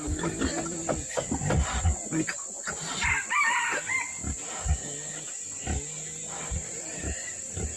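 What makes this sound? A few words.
chicken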